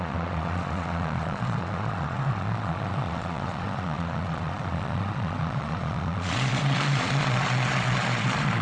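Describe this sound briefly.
Propeller aircraft engine running with a steady droning note.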